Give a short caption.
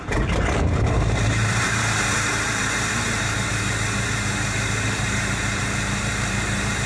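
2013 Chevrolet Silverado 2500HD's 6.6-litre LML Duramax V8 turbo-diesel cold-starting through a 5-inch MBRP straight pipe with no DPF or muffler.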